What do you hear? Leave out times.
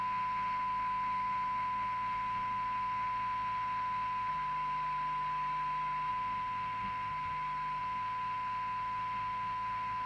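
Realistic TRC1001 CB radio's loudspeaker sounding a steady, single-pitched test tone over a hiss of receiver noise, received from a weak signal-generator signal while the receiver's transformer cores are tuned for maximum sensitivity.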